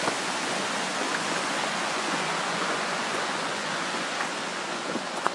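Steady rush of a creek and small waterfall, easing off slightly near the end, with a few faint footsteps on a gravel trail.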